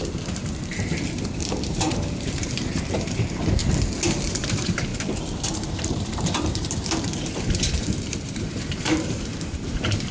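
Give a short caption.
Hail mixed with rain falling on a concrete driveway: a steady hiss of rain with scattered sharp ticks of hailstones striking the ground.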